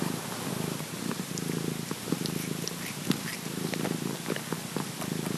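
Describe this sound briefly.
Domestic cat purring softly while suckling on a human finger.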